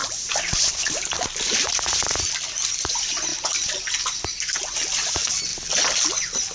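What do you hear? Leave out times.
Fish splashing and churning at the surface of a pond, an irregular run of splashes and sloshing water.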